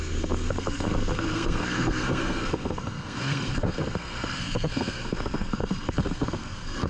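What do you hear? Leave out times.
Onboard sound of a Honda 250 motocross bike ridden hard around a dirt track: the engine revs up and drops back again and again as the throttle is opened and shut through the corners and jumps. Wind rush and repeated knocks and clatter from the bike over the rough ground run underneath.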